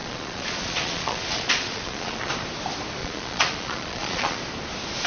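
High-heeled shoes clicking on a tiled floor as the wearer steps and turns, sharp taps about once a second over a steady hiss.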